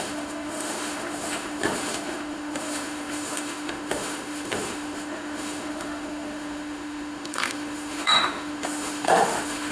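Hand mixing rice-flour dough in a stainless steel bowl, with a few clinks against the steel and two sharper knocks on the bowl near the end, over a steady low hum.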